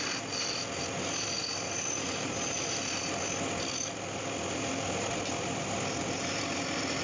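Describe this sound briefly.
Wood lathe turning a wooden sofa leg while a hand-held turning chisel scrapes and cuts the spinning wood.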